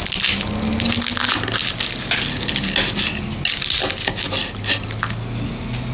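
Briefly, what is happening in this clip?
Knife and fork scraping and clinking on a dinner plate in short bursts, a few separate clusters of sharp scrapes and clicks over a faint low hum.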